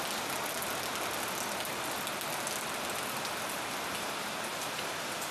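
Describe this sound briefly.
Downpour falling on a corrugated zinc roof: a steady hiss of rain with scattered sharp drop ticks.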